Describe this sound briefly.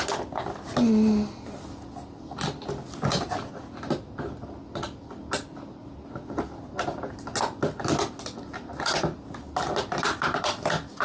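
Irregular clicks, taps and light rustles of hands handling a cardboard toy box and its packaging, coming in clusters with short pauses between.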